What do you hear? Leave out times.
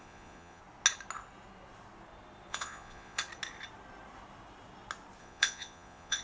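Steel spoon clinking against glassware, a cut-glass bowl and a glass plate, as chopped coriander is tapped and scraped out of the bowl: about eight short, sharp clinks at irregular intervals.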